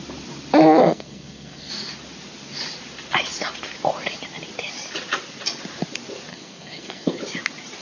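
A baby's brief chuckle about a second in, followed by soft breathy sounds and small clicks.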